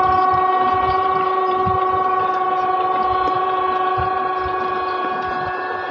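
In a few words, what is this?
bugle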